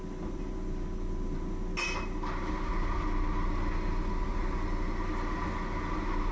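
A single sharp clink of something hard against crockery about one and a half seconds in, over a steady electrical hum. After it a rushing noise slowly builds.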